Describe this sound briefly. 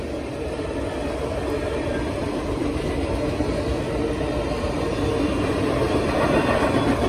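Norfolk Southern passenger cars passing at speed, their wheels rumbling on the rails.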